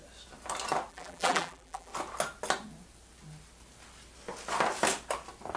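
Metal pliers clinking and clattering against other hand tools on a workbench as they are put down and picked up: a run of sharp knocks and clinks early on, then a second cluster about two-thirds of a way toward the middle.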